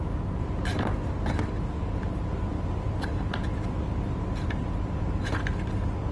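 Scattered light plastic clicks as the 3D-printed number dials of a three-digit combination lock box are turned and handled, the loudest about half a second in.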